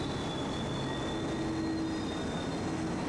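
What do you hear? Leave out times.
R62A subway train pulling out, its steel wheels squealing on the rails in high wavering tones over a steady rumble.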